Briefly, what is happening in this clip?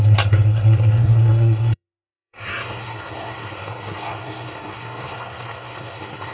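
Paneer curry gravy simmering at a rolling boil in a pan over high heat, bubbling and popping steadily.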